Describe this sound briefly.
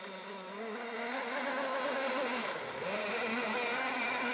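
A Blackjack 55 RC racing boat's two-stroke petrol engine running at high speed as the boat approaches and passes.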